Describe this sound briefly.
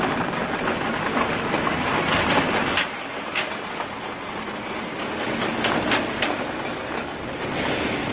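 1/6-scale radio-controlled Marder III Ausf M model tank driving on concrete, its electric drive motors and tracks running. The sound drops as the tank moves away.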